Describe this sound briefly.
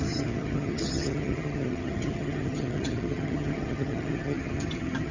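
A steady low mechanical hum, with a few sharp metallic clicks and taps from a hex key and wrench on exhaust header flange bolts and nuts.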